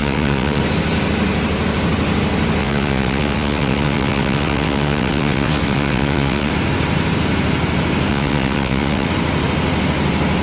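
Steady low rumble, with a faint metallic clink about five and a half seconds in.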